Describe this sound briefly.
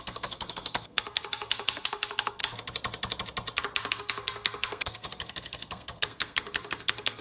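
Fast continuous typing on Marspro mechanical keyboards, comparing stock unlubricated switches with fully lubed red switches, with a few short pauses between bursts. The stock switches add a ringing 'ding' from their springs that the lubed switches lack.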